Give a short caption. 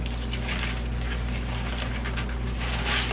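Crumpled brown paper crinkling as it is handled and laid onto a gelatin printing plate.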